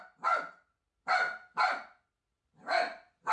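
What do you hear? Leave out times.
Small dog barking in quick runs of two to five sharp barks, about nineteen in all, with short pauses between the runs. The dog is barking at a Santa Claus decoration.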